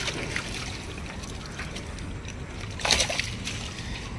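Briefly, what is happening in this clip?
Lake water sloshing and splashing around a mesh keep net of caught fish as it is moved about in the shallows.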